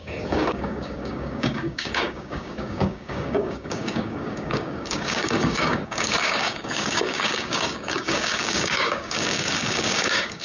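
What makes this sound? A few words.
plastic packaging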